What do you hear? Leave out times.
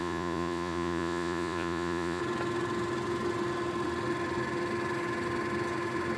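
A steady machine hum with several fixed tones runs throughout over a light hiss.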